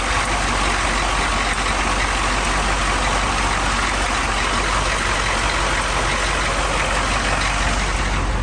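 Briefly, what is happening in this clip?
1991 AM General M998 Humvee's 6.2-litre V8 diesel idling steadily with a strong low hum.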